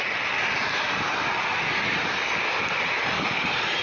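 Twin Rolls-Royce Trent 7000 turbofans of an Airbus A330-900neo at take-off thrust as the airliner climbs away: a steady jet engine rush.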